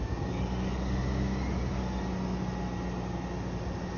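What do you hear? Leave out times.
Autocar ACX Heil Half/Pack front-end loader garbage truck's CNG engine running steadily with a low hum and a steady high whine.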